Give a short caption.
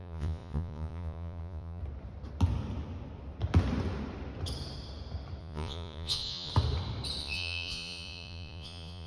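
Basketball thudding irregularly on a hardwood gym floor, with sneakers squeaking in short high chirps as players run and cut. The sounds echo in a large hall.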